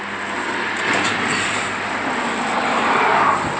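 Steady machinery noise of a self-service car wash bay, with a low, even hum.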